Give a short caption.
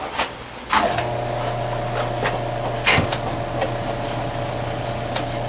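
Several sharp knocks and clicks of the Bedini–Milkovic oscillator rig being handled.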